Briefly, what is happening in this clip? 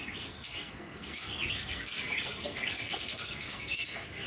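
A flock of fantail pigeons feeding on millet: quick, irregular, sharp clicks of beaks pecking at the grain, mixed with bird chirps and squawks, over a steady low background noise.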